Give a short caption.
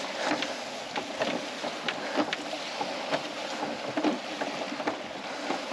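Sailboat under way: a steady rush of wind and water along the hull, with irregular light knocks and rattles as lines are handled in the cockpit.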